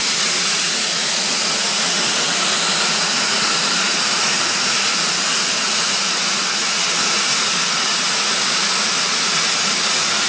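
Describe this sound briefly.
Atlas Copco ZT110 two-stage oil-free screw air compressor running, a loud, steady hiss of rushing air over a faint machine hum, unchanging throughout. The controller reads about 7 bar at the compressor outlet and shows the machine loaded, so it is compressing air.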